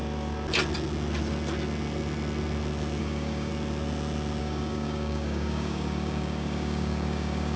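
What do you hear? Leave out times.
Excavator's diesel engine running steadily under work.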